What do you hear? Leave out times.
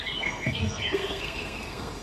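Songbirds singing in bursts of quick, high chirps and warbles over a steady outdoor background hiss, with an occasional sharp knock.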